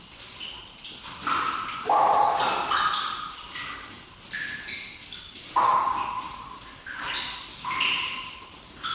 In an abandoned iron underground mine, sounds of the drops falling into a gigantic water pool.
20 March 2016, ~10:00